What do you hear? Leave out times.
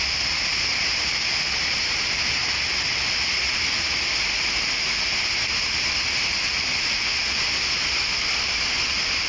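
Steady, high-pitched insect chorus in woodland, an unbroken buzz that holds its pitch throughout.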